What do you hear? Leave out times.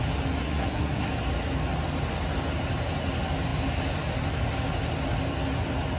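Motorboat engine running at a steady speed under way, a constant low hum under an even rushing noise of wind and water.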